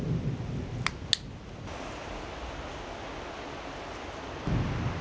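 Outdoor thunderstorm noise: a steady low rumble under a noisy hiss. Two sharp clicks come a little over half a second in, and a louder low rumble starts near the end.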